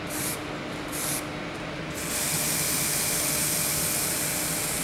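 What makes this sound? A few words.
spray can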